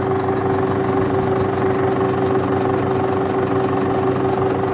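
American-made vintage cinema film projector running: a steady hum with a fast, even mechanical clatter.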